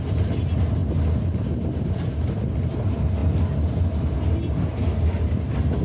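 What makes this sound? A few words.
streetcar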